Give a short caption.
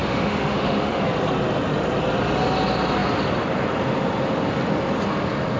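Wheel loader with a box snow plow, its engine running as it pushes snow.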